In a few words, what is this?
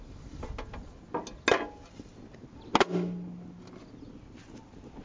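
lawn mower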